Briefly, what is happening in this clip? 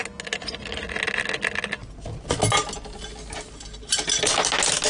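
Metallic clicks and clinks of small screws being worked out with a screwdriver and dropped.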